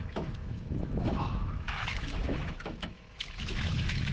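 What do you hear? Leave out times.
Wind buffeting the microphone on open water.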